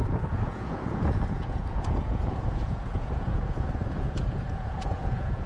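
Wind buffeting the microphone, a steady low rumble, with a few faint clicks about one and a half, four and four and a half seconds in.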